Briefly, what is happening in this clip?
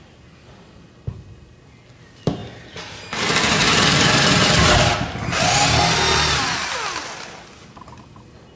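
Cordless drill with a 3/8-inch bit boring holes through the wooden wall of a beehive brood box.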